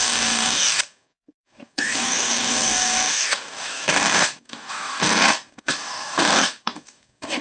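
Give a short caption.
Handheld power drill driving screws into a plywood box.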